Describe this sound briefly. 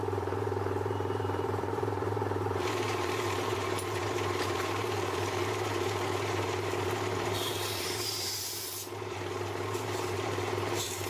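Lathe motor humming steadily while a hand-held cutting tool scrapes ebonite hard rubber turning in the chuck.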